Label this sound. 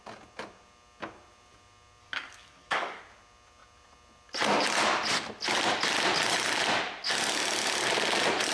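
impact driver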